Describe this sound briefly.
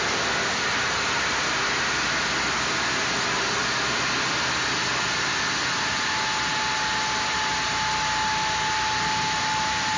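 Sawmill log carriage feeding a Japanese kalapanax (sen) log through the saw.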